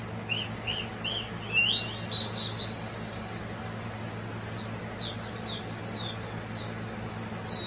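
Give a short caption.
Recorded birdsong played through a phone speaker: a run of high chirps and whistled notes, some rising and some falling, over a steady low hum.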